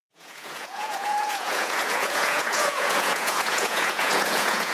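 Audience applauding, with a few cheers near the start. It fades in after half a second of silence and soon settles to a steady level.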